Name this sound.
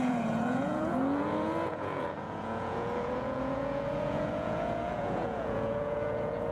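car engine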